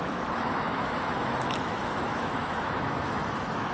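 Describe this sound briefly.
Steady outdoor background noise of distant road traffic, an even hum with no single event standing out.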